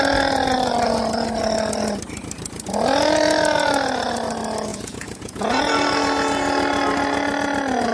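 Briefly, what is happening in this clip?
A person imitating a vehicle engine with their voice.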